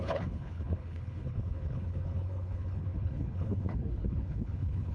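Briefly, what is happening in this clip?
JCB backhoe loader's diesel engine running steadily while the backhoe arm works among granite boulders, with scattered clanks and knocks of the bucket against rock.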